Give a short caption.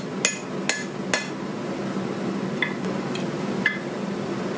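Hand hammer forging hot 1095 steel bar on an anvil.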